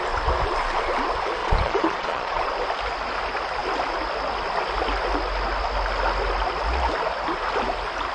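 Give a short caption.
Creek water running steadily.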